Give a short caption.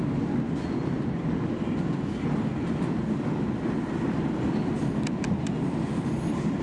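NYC Subway N train running along the elevated Astoria Line, heard from inside the car: a loud, steady rumble of wheels on rail with a few scattered clicks.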